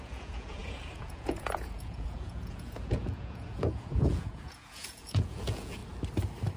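Handling noise of a phone carried against a padded jacket: rubbing and a scatter of short knocks over a steady low rumble.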